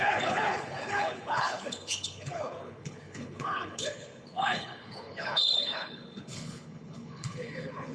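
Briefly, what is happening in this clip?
Basketball game in play: a basketball bouncing repeatedly on the hard court amid players and spectators calling out and chattering.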